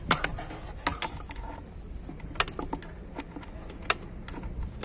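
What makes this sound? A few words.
hand tool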